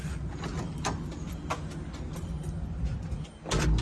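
A front door being opened, with a few small latch and knob clicks, then pulled shut with a loud thud near the end.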